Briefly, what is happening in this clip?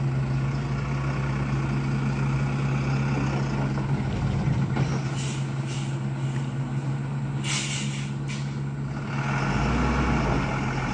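Mitsubishi Fuso dump truck's diesel engine running steadily while the tipper body is lowered.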